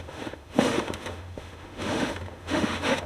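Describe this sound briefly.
Rooftop tent being opened: its fabric travel cover rustling and crinkling in bursts as it is pulled off and the tent is unfolded, with two sharp clicks along the way.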